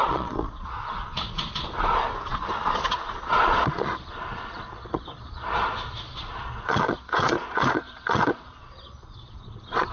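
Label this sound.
airsoft gun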